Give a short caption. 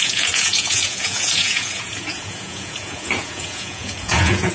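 Fresh curry leaves sizzling and crackling in hot oil in a small pan, with onion and dry red chillies, for a tempering.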